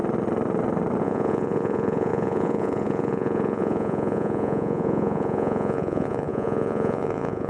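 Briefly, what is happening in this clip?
Go-kart engine running steadily at speed, heard close up from onboard the kart, its note holding a fairly even pitch.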